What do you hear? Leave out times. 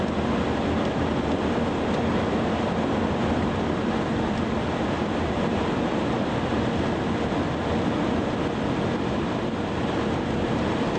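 Steady roar of wind from a very large tornado as it passes close enough to glance the vehicle, a dense, continuous rushing noise with no breaks.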